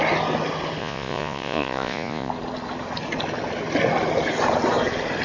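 Shallow sea water washing and gurgling around rocks, with louder splashy surges about four and five seconds in, over a faint steady low hum.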